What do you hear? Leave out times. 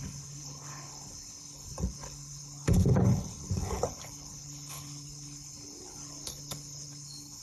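Handling knocks and clicks on a chainsaw.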